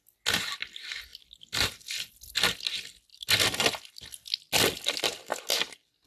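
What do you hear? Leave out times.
Spring-steel sword blade cutting through water-filled plastic bottles: a string of short, separate bursts of crunching, tearing plastic.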